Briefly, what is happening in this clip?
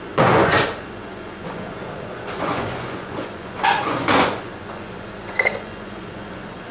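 Kitchen pots, dishes and metal utensils clinking and knocking now and then, in irregular sharp strikes.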